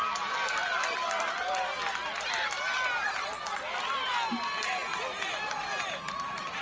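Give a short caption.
Spectators in a grandstand shouting and cheering on runners, many voices overlapping at once.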